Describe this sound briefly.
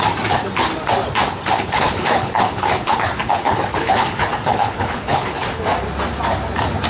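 Horse hooves clip-clopping on a paved stone street as a two-horse carriage passes close by.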